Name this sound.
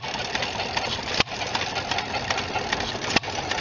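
hit-and-miss engine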